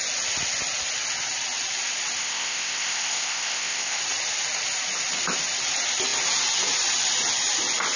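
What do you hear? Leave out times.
Chopped onion, capsicum, tomato and cucumber sizzling in a metal kadai while a spatula stirs and scrapes them.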